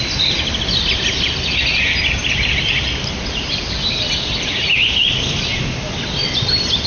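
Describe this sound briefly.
Many small birds singing and chirping at once in quick, overlapping phrases, over a steady low rumble of wind.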